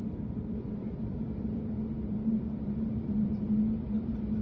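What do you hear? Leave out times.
Embraer E195-E2's Pratt & Whitney PW1900G geared turbofan (the left engine) running at ground idle, heard from inside the cabin: a steady rushing noise over a low hum.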